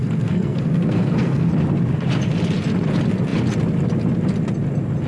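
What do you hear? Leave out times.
In-cabin engine drone and tyre rumble of a Subaru Impreza driving along a rough dirt trail, steady throughout, with occasional faint clicks.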